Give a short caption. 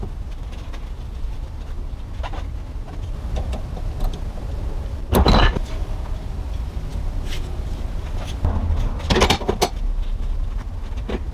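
Scattered metal clicks and clinks of hand work on a CV axle: a boot band clamp pried at with a small screwdriver, and the axle handled in a bench vise while its rubber boot is worked off.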